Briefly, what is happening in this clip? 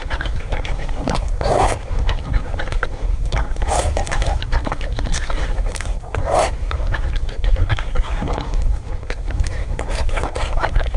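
Close-miked eating.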